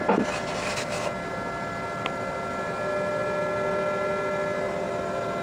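A few light knocks as a hardboard backing panel is set into the wooden frame's opening, then a steady, faint electrical hum made of several fixed tones.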